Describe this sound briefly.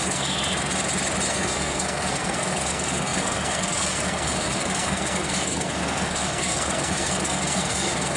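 Diesel locomotive engine running with a steady low drone as it hauls a passenger train slowly out of a station.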